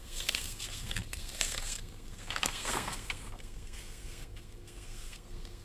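Newspaper pages rustling softly as they are handled, over a steady low hum, with a short click near the end.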